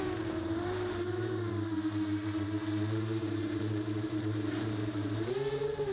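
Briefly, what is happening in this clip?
A 5-inch FPV racing quadcopter's brushless motors and props, heard from its onboard camera.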